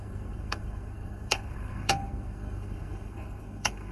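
Five sharp, faint clicks, irregularly spaced and loudest about a second and a half and two seconds in, as the switch levers of a DIN-rail modular fuse holder are flipped on to power a repaired welding inverter through a series light bulb.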